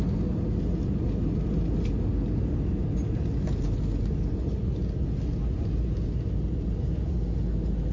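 Loud, steady low roar and rumble heard inside an airliner cabin during the landing rollout just after touchdown: the engines and the wheels running on the runway as the plane slows.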